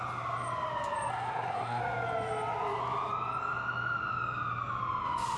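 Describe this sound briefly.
Several emergency-vehicle sirens from responding fire trucks and police wail together.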